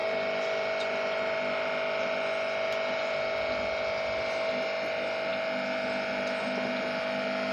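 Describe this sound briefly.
Aquarium air pump and filter equipment humming steadily at one constant pitch.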